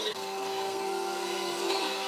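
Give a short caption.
Corded jigsaw cutting a curve through a thick glued-up wooden panel, its motor whining steadily as the blade saws through the wood.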